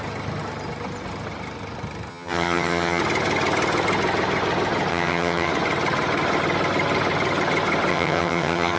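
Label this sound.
engine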